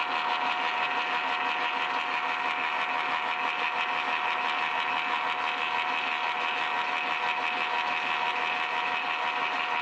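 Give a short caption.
Gearbox of a Hanomag 2/10 PS 'Kommissbrot' on a test run after repair, its open gear train spinning steadily: a constant mechanical whine with several held tones over a whirring rattle of gears and shafts.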